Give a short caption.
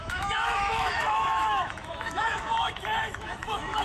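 Several people yelling and cheering at once, urging on a baseball runner heading for home plate.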